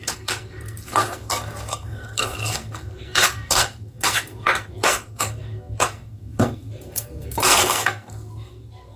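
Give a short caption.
A steel spoon clinking and scraping against a stainless steel bowl while scooping fried corn kernels onto a plate. The clinks are irregular.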